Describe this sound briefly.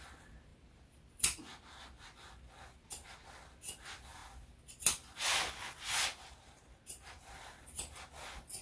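Grooming scissors snipping through a Yorkshire Terrier's coat, in irregular runs of short cuts with a few longer rustles mixed in.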